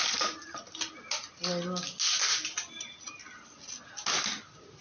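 A person's voice briefly, about two seconds in, and a few sharp clicks, the loudest about four seconds in.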